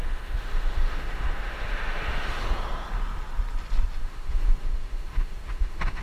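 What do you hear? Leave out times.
Wind rumbling on the microphone of a camera mounted on a city bicycle as it is ridden, with road noise and a few light rattles from the bike.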